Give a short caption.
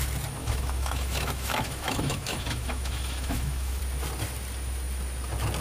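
Young rabbits feeding on fresh greens: faint, irregular crunching and rustling clicks as they chew and pull at the grass, over a steady low hum.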